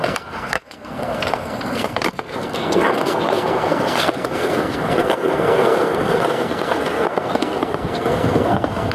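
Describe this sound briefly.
Skateboard wheels rolling on concrete, with several sharp knocks of the board popping and landing during tricks.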